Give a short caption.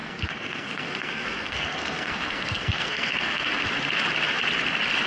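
Spectators applauding.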